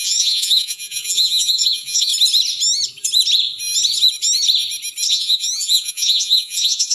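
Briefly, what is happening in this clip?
Cinereous tit (gelatik batu) calls, played as a trapping lure: dense, rapid high chirps and trills that run almost without a break, with only a few short pauses.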